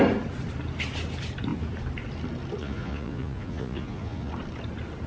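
A ceramic plate scraping as it is slid across a wooden table, a short grating sound that stops about half a second in. Then only faint small clicks.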